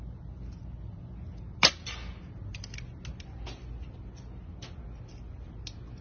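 Multi-tool pliers snipping through a thin plastic rod with one sharp snap about two seconds in, followed by light clicks of the tool and the rod being handled.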